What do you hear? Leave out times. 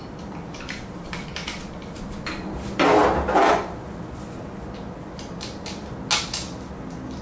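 Handling noise from a scooter wheel and tire being worked by hand: scattered clicks and knocks.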